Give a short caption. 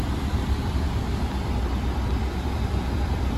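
Inside a Class 166 'Turbo' diesel multiple unit: a steady low rumble from its six-cylinder turbo-diesel engines and running gear as the train draws into a station and comes to a stand.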